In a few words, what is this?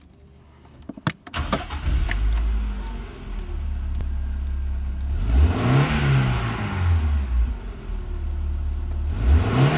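car engine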